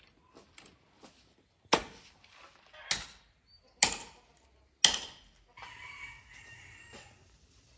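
Four sharp chopping strikes about a second apart, typical of an axe or hatchet cutting branches, followed by a rooster crowing for about a second and a half.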